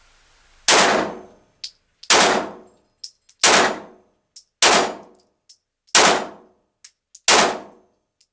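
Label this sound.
pistol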